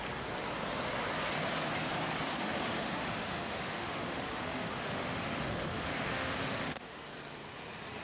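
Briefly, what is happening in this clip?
Hino heavy trucks' diesel engines running as they pass slowly through a bend, over steady road traffic noise.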